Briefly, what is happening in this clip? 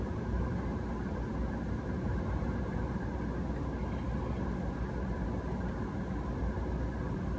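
Low steady hum of a stopped car heard from inside the cabin.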